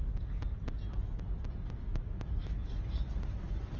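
Steady low rumble of a vehicle's passenger cabin in motion, with frequent small clicks a few times a second.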